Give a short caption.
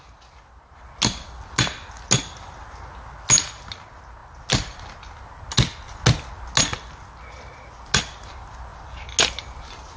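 Hatchet chopping into a thin standing tree trunk, each blow a sharp knock of steel biting wood. A few scattered strikes and one dull thump come first.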